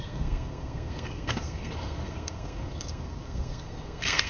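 Fingers handling a small plastic N gauge model locomotive while its body is taken off: a few faint light clicks, then a burst of clicking and scraping near the end as the parts come apart.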